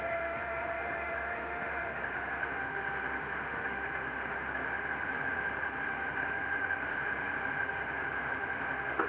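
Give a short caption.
Four-wheel drive's engine idling steadily.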